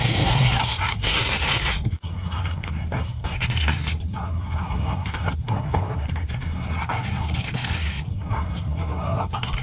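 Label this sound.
marker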